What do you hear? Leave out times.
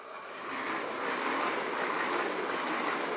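A train passing close by.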